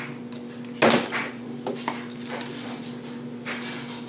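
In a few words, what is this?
water bottle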